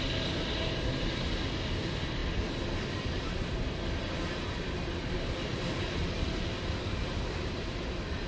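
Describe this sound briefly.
Freight train tank cars rolling past: a steady rumble of steel wheels on rail with a rhythmic clickety-clack over the rail joints.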